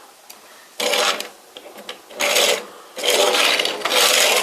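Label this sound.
toy car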